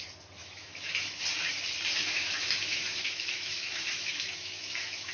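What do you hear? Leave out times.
Water gushing out of a slit-open sheep carcass and splashing into a plastic basin below: water that had been run into the rumen through a hose to flush it out.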